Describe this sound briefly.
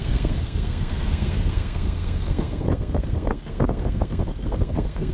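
Center-console boat's engine running steadily in gear, with wind on the microphone and water rushing past the hull.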